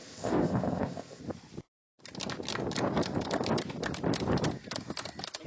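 Several people's voices calling out, then after a brief gap about one and a half seconds in, a small group clapping hands.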